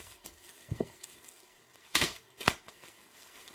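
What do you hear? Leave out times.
Bubble wrap crinkling and rustling as a wrapped package is handled, with scattered sharp crackles.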